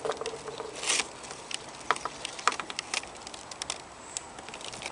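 Mute swan pecking bread off a wooden dock: irregular sharp taps and clicks of its bill on the boards, with a short rustling burst about a second in.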